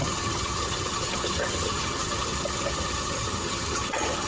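Blended shallot and garlic paste sizzling steadily in hot oil in an aluminium pot, with a sharp click about four seconds in.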